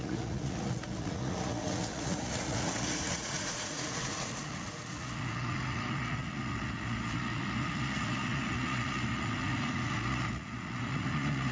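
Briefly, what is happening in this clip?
Ford diesel tractor's engine running steadily under load, driving a pull-type Gehl forage chopper that cuts standing corn and blows the chopped silage into a wagon.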